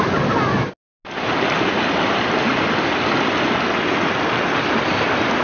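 Rushing water of a shallow rocky stream, a steady hiss, which cuts out completely for a moment about half a second in and then resumes.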